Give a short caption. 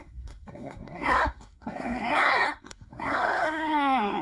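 Cat yowling during mating, a Himalayan tom mounted on a Persian queen: a series of about five loud, drawn-out yowls, the later ones longer, each bending up and down in pitch.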